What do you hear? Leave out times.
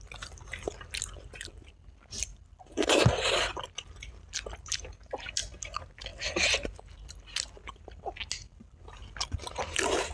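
Close-miked eating sounds: irregular chewing and biting with wet squishing of rice and dal mixed by hand and occasional crunches of crisp fried brinjal.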